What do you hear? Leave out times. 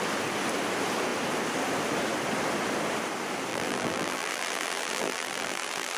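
Floodwater rushing and churning close by, a loud steady rushing noise that changes abruptly several times.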